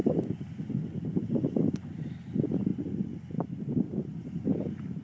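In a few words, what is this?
truck engine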